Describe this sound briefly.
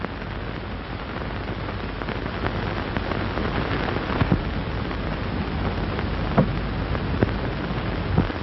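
Steady hiss of an old optical film soundtrack, dotted with scattered crackles and pops.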